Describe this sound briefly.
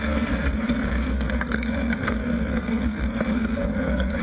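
Riding noise of a Giant Trance mountain bike on pavement, picked up by a camera clamped to its frame: a steady, loud rumble of wind and rolling tyre.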